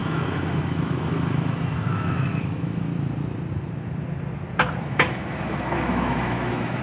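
A steady engine hum, with two sharp clicks about five seconds in.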